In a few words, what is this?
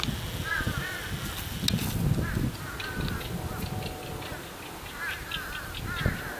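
bird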